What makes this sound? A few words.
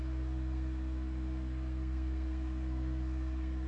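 track loader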